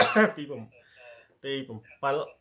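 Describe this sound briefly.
A man coughs and clears his throat between short stretches of speech. There are two sharp bursts.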